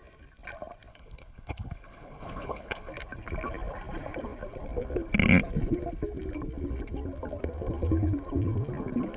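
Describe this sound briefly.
Water heard through a camera held underwater: muffled sloshing and bubbling.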